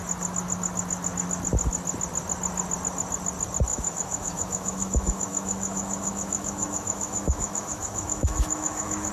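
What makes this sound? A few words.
cricket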